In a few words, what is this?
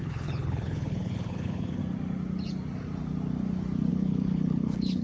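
vehicle engine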